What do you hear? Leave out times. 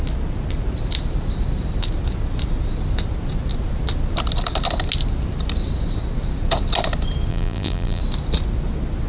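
Carrion crow pecking and tapping at walnut shells on a feeding board.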